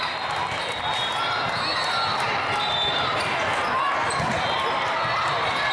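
Steady din of a volleyball hall during a rally: many overlapping voices of players and spectators, with short high squeaks of shoes on the court floor and the knocks of the ball being played.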